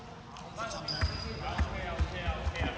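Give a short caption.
Basketball play on a hardwood court in a large, echoing gym: players' voices calling out.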